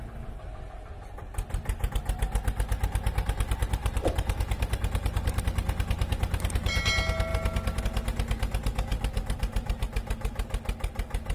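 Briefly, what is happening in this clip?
Small engine of a child-sized mini tractor built to look like an Eicher, running with a steady, regular beat as it drives.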